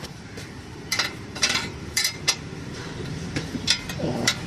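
Metal wrench clinking against the bolts and flange of a car's exhaust pipe joint while the bolts are worked: several sharp, irregularly spaced metal clicks.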